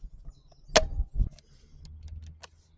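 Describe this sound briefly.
Plastic housing of a Stihl MSA 120 C battery chainsaw being handled and unscrewed with a screwdriver: scattered clicks and knocks.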